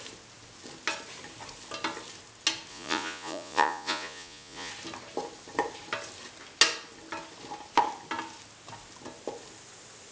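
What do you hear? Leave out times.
Spatula scraping and turning chopped potato, carrot, tomato and green chilli pieces in a stainless steel pan in repeated strokes, over a low sizzle of the vegetables sautéing in oil.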